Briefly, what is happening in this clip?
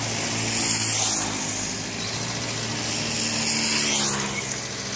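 Hanix H45A mini excavator's diesel engine running steadily as it works the arm and bucket in wet soil.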